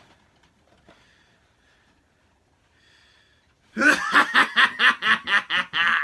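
A man's loud, theatrical laugh, a run of quick 'ha-ha' pulses at about five a second, starting about four seconds in after a few seconds of faint rustling.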